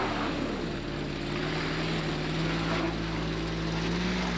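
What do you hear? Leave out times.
Pickup truck engines driving slowly past on a dirt trail.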